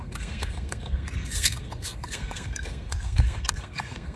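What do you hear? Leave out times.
Golden snub-nosed monkey biting and chewing a piece of apple: a run of crisp crunching clicks.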